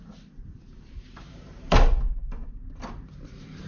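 Hotel room door swinging shut with one heavy thud about two seconds in, followed by a few lighter clicks.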